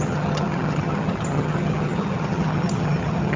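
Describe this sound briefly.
Steady outdoor background rumble, with a scattering of faint, brief high chirps through it.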